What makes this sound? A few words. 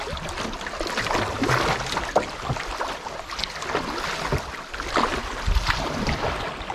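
river water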